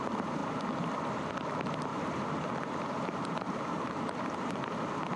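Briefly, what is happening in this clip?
Steady rushing noise of running water.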